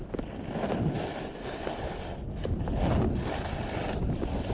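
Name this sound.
skis on snow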